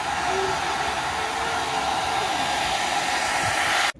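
Handheld hair dryer blowing steadily, directed at long hair wound on a round brush during a blow-dry. The rush of air cuts off suddenly near the end.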